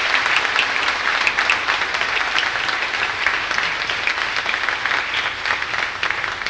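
Congregation applauding: many hands clapping together, easing off gradually toward the end.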